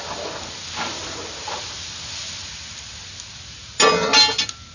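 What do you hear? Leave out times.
Hot water steaming and sizzling in a large cane kettle as green peanuts are stirred in with a paddle: a steady hiss with churning, sloshing noise.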